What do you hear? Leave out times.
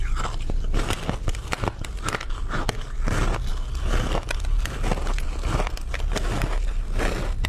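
Frozen shaved ice crunching as it is bitten and chewed, a dense, continuous run of crackles.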